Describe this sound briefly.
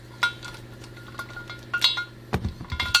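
Time-Sert install tool being unscrewed by hand from a freshly set spark plug thread insert in an aluminium cylinder head.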